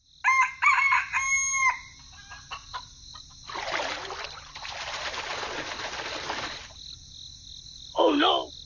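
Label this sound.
rooster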